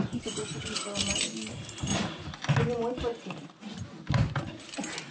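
A bunch of metal keys jangling as it is passed from hand to hand, with a couple of sharp clicks, the louder one just before the last second.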